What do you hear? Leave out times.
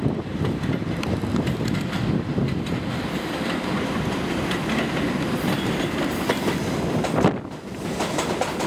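Bombardier R62A subway train running on elevated steel track.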